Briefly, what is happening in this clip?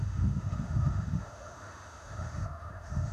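A flock of geese honking, many overlapping calls throughout, over a loud gusty rumble of wind on the microphone.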